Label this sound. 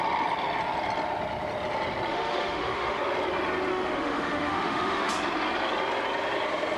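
rail motor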